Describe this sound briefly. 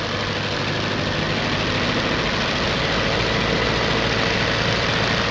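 Propeller-plane piston engine running steadily at low power.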